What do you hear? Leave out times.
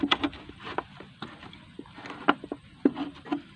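A string of irregular small knocks and clicks.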